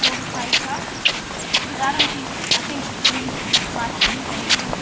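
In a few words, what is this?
footsteps on sand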